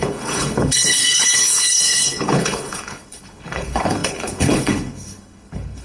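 Plastic knapsack sprayer tank being slid out of its cardboard box: a loud, squeaky scrape lasting about a second and a half, then rustling and a few knocks as the tank is tipped and stood on the table, the sharpest knock about four and a half seconds in.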